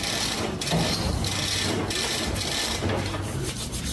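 Chain hoist being worked by hand, its chain rattling and rasping in rhythmic strokes about once a second as it handles a hanging air compressor, over a low steady hum.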